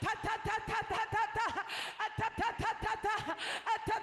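A woman's voice travailing in prayer: rapid staccato cries, several a second, each rising and falling in pitch, broken every couple of seconds by a sharp in-breath, sounding like shivering.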